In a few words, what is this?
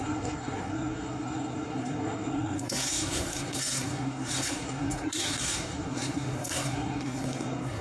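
utensils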